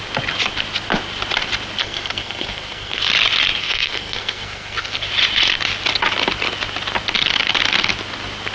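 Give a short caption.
Playing cards being shuffled and dealt at a table.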